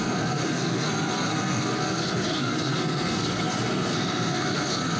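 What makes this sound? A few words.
gas torch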